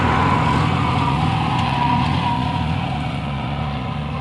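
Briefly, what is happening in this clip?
Kubota mini tractor's diesel engine running steadily under load as it pulls a ridger through the soil between sugarcane rows.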